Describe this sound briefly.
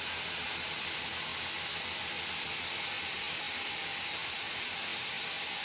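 Vertical band sawmill running and ripping a squared mahogany beam, a steady, loud, high-pitched rushing noise with no letup.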